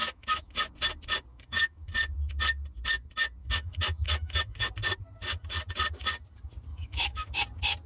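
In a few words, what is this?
hand file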